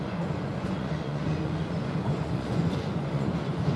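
Freight train hauled by a DE1 electric locomotive approaching: a steady low rumble of the locomotive and tank cars rolling, growing slightly louder.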